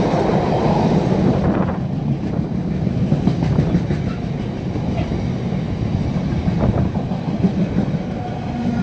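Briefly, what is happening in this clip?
Container freight train's loaded flat wagons rolling steadily past, with a continuous rumble of wheels on rails and irregular clicks and clacks as the wheels run over rail joints.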